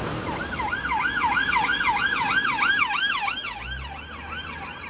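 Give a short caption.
UK police vehicle sirens.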